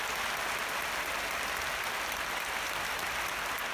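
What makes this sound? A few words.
crowd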